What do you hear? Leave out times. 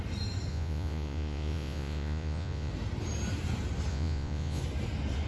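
Double-stack intermodal freight cars rolling past at close range: a steady rumble of steel wheels on rail. Now and then a brief high wheel squeal rises above it.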